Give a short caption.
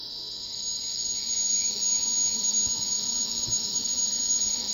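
A flower's electrical signal picked up by electrodes on its stem and turned into sound through a loudspeaker, heard through a TV speaker.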